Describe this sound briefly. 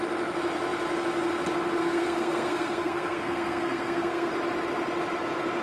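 Metal lathe running steadily while a steel mandrel is turned down, a constant hum with one strong steady tone over a whirring noise.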